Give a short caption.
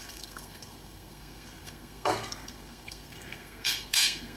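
Metal spoon scooping dressed salad in a stainless steel pot.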